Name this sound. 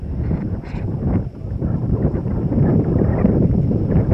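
wind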